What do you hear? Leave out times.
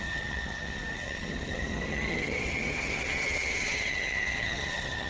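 F-14 Tomcat's twin jet engines whining steadily at taxi power over a low rumble.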